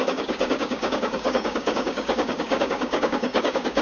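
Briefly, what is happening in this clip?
C2 narrow-gauge steam locomotive working a train, its exhaust beating in a rapid, sharp stream of chuffs that grows louder as it draws close.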